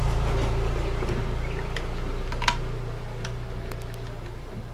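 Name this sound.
mudguard handling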